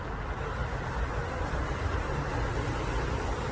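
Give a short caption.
Steady low outdoor rumble.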